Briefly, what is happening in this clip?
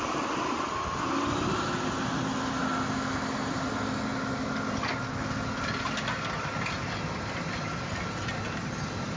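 John Deere four-wheel-drive tractor engine running steadily as it pulls an AerWay aerator and harrow with rolling baskets across pasture.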